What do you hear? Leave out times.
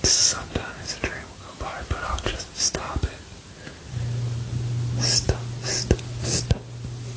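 A man whispering close to the microphone, with hissing 's' sounds and short clicks.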